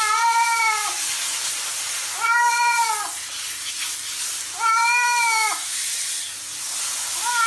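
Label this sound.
cat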